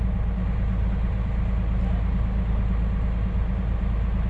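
A large engine running steadily at low revs, an even low rumble.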